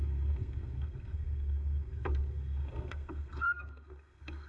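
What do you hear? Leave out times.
Low wind and road rumble on a bicycle-mounted camera's microphone while riding in traffic, with scattered knocks.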